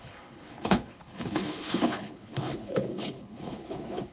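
A metal baking tray is drawn out of an oven by a mitt-gloved hand. There is a sharp knock about a second in, then the tray scrapes and rubs along the oven's rack rails, with short squeaks.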